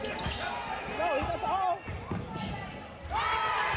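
Basketball being dribbled on a hardwood gym floor, its bounces echoing in a large gym.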